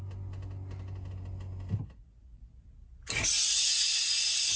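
A steady low hum for about two seconds, then, after a short pause, a man's loud breathy hissing cry with his head thrown back, lasting about a second and a half.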